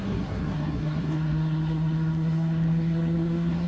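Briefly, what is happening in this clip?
Boeing 737-900's CFM56 jet engines spooling up, heard from inside the cabin.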